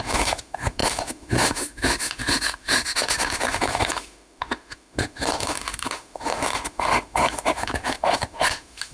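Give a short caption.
Plastic spatula scraping and crumbling pressed eyeshadow powder out of its compact pan, a dense run of short scratchy, crunching strokes.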